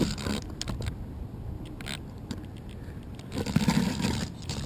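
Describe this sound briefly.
Handling noise from the landed tricopter's GoPro camera: irregular scrapes, rubbing and a few sharp light knocks as it is touched and picked up by hand.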